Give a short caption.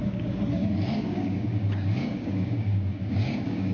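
1968 Buick GS 400's 400 cubic-inch V8 running through its dual exhaust, given small blips of throttle that make the engine's torque rock the car.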